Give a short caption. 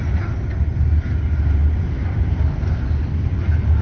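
Double-stack intermodal freight train's well cars rolling past: a steady heavy rumble of steel wheels on the rails.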